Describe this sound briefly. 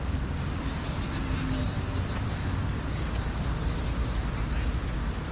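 Steady low rumble of wind buffeting the microphone over distant road traffic, with faint voices of passers-by.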